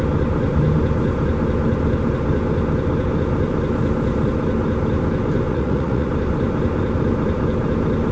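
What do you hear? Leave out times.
Cabin noise inside a Mercedes-Benz Conecto G articulated city bus: the engine runs steadily at low revs.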